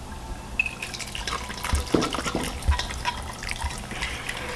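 Hot soup pouring out of the narrow steel mouth of a Stanley vacuum bottle into a glass bowl: broth splashing and dripping, with a couple of soft thuds about one and a half and two and a half seconds in.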